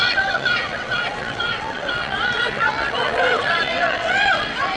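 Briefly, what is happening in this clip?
Shouts and calls from many voices overlapping during a soccer match: players on the field and spectators on the sideline.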